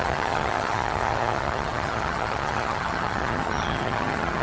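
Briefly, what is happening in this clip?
Steady outdoor background noise.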